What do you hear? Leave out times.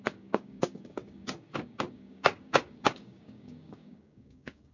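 Claw hammer striking a wooden pallet, knocking its boards and blocks apart.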